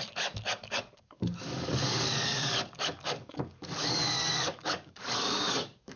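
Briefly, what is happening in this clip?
Cordless drill-driver driving screws into OSB trim strips, the motor spinning up and running in several short bursts with pauses and small knocks of handling between.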